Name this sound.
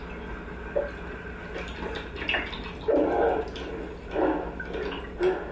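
water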